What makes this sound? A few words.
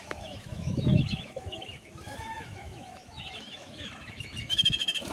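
pigeon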